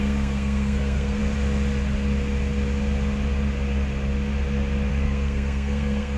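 A steady low hum with a few held tones over a faint hiss, unchanging throughout.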